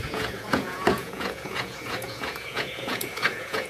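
A spoon stirring thick pirão (cassava-flour porridge) in an aluminium pot, giving faint, irregular scrapes and light clicks against the pot.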